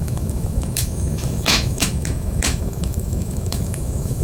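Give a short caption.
Fireplace fire crackling.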